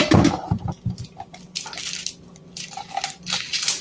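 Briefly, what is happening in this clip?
Plastic bag wrapping crinkling and rustling as a wrapped jar is handled.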